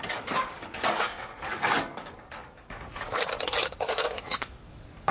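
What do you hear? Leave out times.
Metal clattering and rattling as a folding two-burner camp stove is opened: the lid lifted and its hinged side windshield panels swung out. The noise comes in several bursts.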